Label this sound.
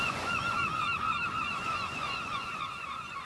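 gulls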